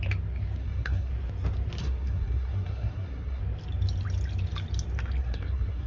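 Water poured into a stainless steel mixing bowl, splashing onto butter at the bottom, in a dense run of splashes from about three and a half to five seconds in, with a few single drips and taps before it. A steady low hum sits underneath.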